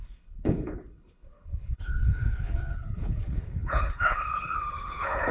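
A rooster crowing once, a call of about two seconds, over a steady low rumble, with a single knock near the start.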